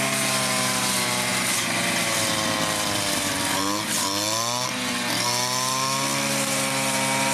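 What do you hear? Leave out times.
Petrol brush cutter fitted with a homemade blade cut from a chainsaw bar, its engine revving up and down as the blade cuts grass and weeds.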